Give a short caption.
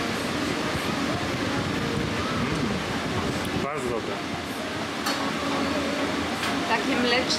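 A steady low mechanical rumble with a few steady tones through it, and voices talking in the background.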